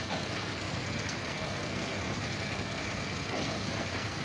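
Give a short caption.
Heavy diesel truck engine running steadily.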